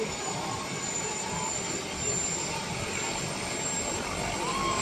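Light turbine helicopter running on the ground with its main rotor turning slowly: a steady rushing noise with a faint, high, steady whine.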